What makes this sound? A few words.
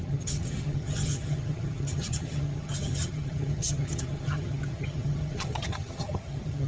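marker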